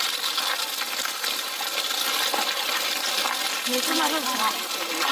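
Small wheels of an umbrella stroller rolling over a gravel trail, a steady crunching noise with footsteps, cutting off suddenly about five seconds in.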